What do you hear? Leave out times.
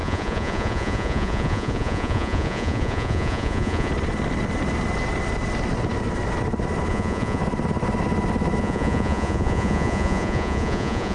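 A low, steady hum from an aircraft tow tractor on a carrier flight deck, quiet.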